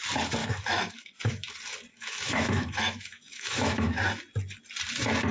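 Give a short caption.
Chef's knife slicing through fresh lettuce leaves on a wooden cutting board.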